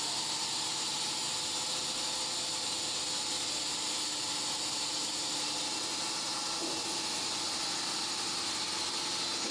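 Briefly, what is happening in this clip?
Wood-Mizer WM3500 band sawmill running with a steady mechanical hum and hiss.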